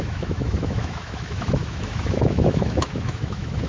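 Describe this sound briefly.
Wind gusting across the microphone of a sailing canoe under way, an uneven low rumble, with small waves slapping and lapping against the hull.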